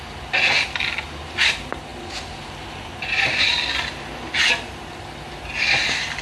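Metal filling knife scraping across a plaster wall as filler is spread and smoothed, in repeated strokes each under a second long. A sharp click about one and a half seconds in.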